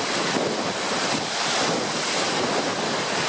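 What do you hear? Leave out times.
Storm-whipped lake waves breaking and splashing against a quay wall and jetty, with strong storm wind gusting over the microphone.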